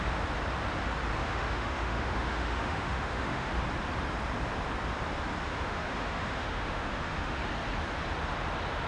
Olsztyn, Polska - West train station (2)
Train arrival in the middle. City rush. Snow is melting.
Olsztyn, Poland, 5 February 2013, ~16:00